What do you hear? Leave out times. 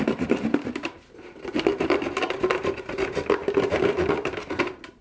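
A knife sawing through the shoulder of a plastic gallon jug with rapid back-and-forth rasping strokes.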